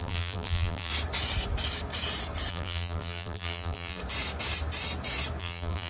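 Aerosol can of clear lacquer spraying, a hiss that breaks up about four times a second.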